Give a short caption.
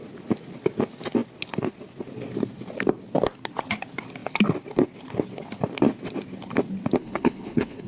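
A person biting and chewing crumbly shortbread cookies with chocolate paste: dense, irregular crunching and crackling clicks.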